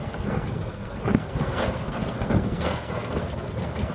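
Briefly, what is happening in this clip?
Wind buffeting the microphone in a steady low rumble, with scattered knocks and clicks as ammunition packs and cardboard are handled and dropped into wooden crates.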